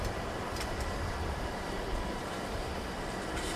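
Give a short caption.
Mobile crane's diesel engine and hydraulics running steadily during a heavy lift: a continuous machinery drone with faint steady high whines over an uneven low rumble.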